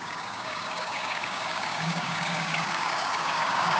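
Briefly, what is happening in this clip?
A vehicle approaching on the highway overpass: a faint, steady rush of tyre noise that builds steadily louder.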